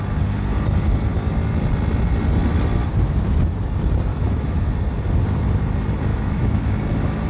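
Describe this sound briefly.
Bajaj Pulsar NS125's single-cylinder engine running at steady road speed, mixed with heavy wind noise buffeting the bike-mounted camera microphone.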